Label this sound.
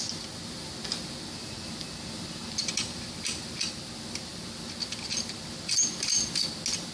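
mechanical seal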